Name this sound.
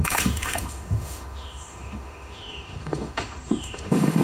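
splash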